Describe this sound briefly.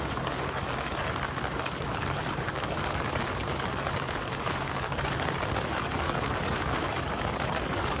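Robinson R44 helicopter in flight: a steady low drone of rotor and engine under a loud rush of wind over the microphone held outside the cabin.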